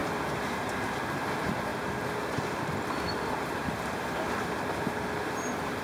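Steady outdoor background rumble of waterfront wind and distant traffic, with a faint steady hum and a few small knocks.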